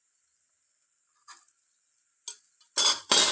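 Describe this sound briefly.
Metal spatula on a tava (flat griddle pan): two light clinks.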